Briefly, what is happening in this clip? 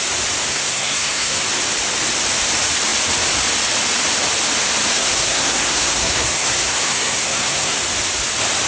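Waterfall pouring down a rock face.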